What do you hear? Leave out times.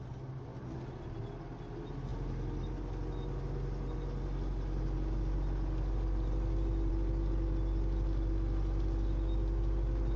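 MTZ-82 tractor's four-cylinder diesel engine running under load while pulling a combination seedbed cultivator, heard from inside the cab.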